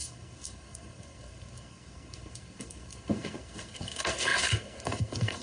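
Crinkling, tearing sounds in several short, sharp bursts, starting about three seconds in after a quiet start.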